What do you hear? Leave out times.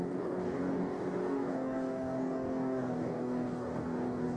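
Sea-Doo GTX 155 jet ski running at speed, its engine note holding steady.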